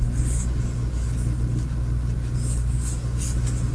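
Soft, irregular rustling and scratching of yarn being drawn and looped with a crochet hook, over a steady low hum.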